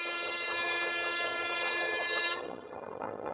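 Train horn sounding one long, steady blast that cuts off about two and a half seconds in, leaving a fainter background noise.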